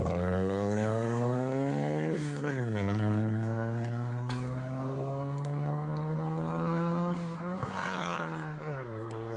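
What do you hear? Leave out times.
Straight-piped Nissan 200SX's turbocharged CA18DET four-cylinder accelerating hard away.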